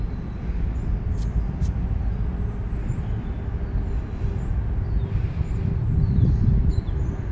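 Outdoor background of a steady low rumble, with small birds chirping now and then in short high calls.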